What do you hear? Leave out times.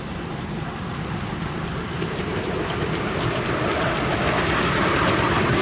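Miniature railway passenger train passing close by, its carriage wheels running on the rails.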